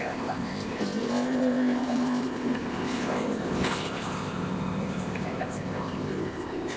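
Subway train running, heard from inside the car: a steady motor hum over rumbling noise, its pitch rising about half a second in and slowly falling in the second half.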